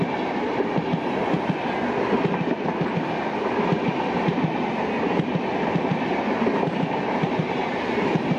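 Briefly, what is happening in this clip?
Rajdhani Express passenger coaches rushing past at speed close by: a loud, steady rumble of wheels on rail with rapid clickety-clack as the wheels cross the rail joints.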